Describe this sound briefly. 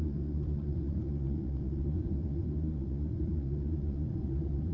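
A Boeing 777-300ER's two GE90-115B turbofans at takeoff thrust, heard from inside the cabin behind the wing: a loud, steady roar through the takeoff roll and liftoff.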